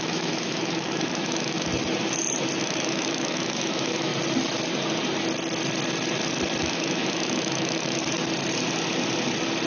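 Halo hybrid fractional laser handpiece firing as it is glided under the eye: a steady high hiss with a fast flutter over a faint machine hum, cut by brief pauses a few times.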